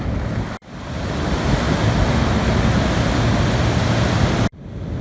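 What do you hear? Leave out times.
Muddy floodwater from storm runoff rushing through a normally dry desert wash and pouring over a road: a steady, loud roar of churning water.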